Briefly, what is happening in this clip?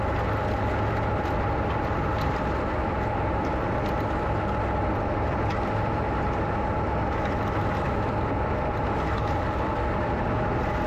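A Massey Ferguson 178 tractor and the trailed manure spreader it drives running steadily while spreading chicken manure: a continuous mechanical drone with a steady whine through it.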